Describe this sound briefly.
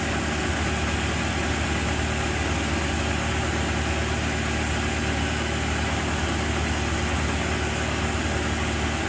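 Genie S-85 telescopic boom lift's engine running at a steady speed while the boom is being operated.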